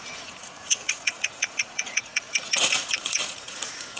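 A rapid run of about a dozen sharp clicks, roughly five a second, lasting about two and a half seconds, followed by a brief softer rustle near the end.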